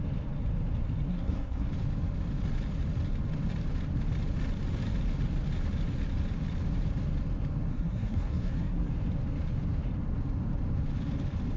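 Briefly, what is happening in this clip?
Steady low road and engine rumble of a vehicle cruising on a paved highway, heard from inside the cab.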